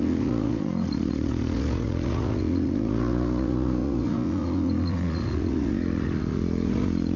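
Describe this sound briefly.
Dirt bike engine revving up and down over and over as it is ridden off-road.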